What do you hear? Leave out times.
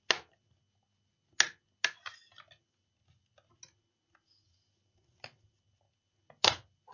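Plastic retaining clips of a laptop's bottom case snapping free as the case is pried open along its seam: several sharp, irregular snaps.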